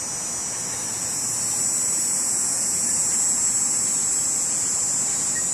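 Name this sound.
insects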